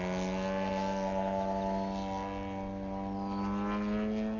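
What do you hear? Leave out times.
3W-100 B2 twin-cylinder two-stroke gas engine on a large Aeroworks Edge 540T radio-control aerobatic plane, running in flight with its propeller.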